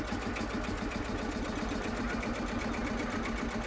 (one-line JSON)
{"title": "Thwing, UK - Field Marshall Tractors", "date": "2016-06-25 13:30:00", "description": "Recorded at a Farm machinery and Tractor sale ... the tractors are warmed up prior to the auction ... one tractor fires up followed by another at 04:40 approx. ... lavalier mics clipped to baseball cap ... focus tends to waiver as my head moves ...", "latitude": "54.11", "longitude": "-0.42", "altitude": "107", "timezone": "Europe/London"}